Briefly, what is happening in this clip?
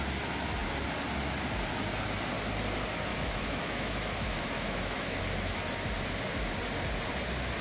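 Steady, even rushing of water, like a waterfall or fast-flowing stream.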